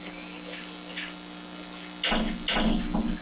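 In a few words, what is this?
room tone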